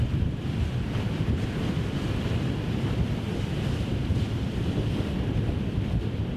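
Wind buffeting the microphone over rushing water and spray from a motorboat running at planing speed: a steady, loud low rumble with no distinct engine note.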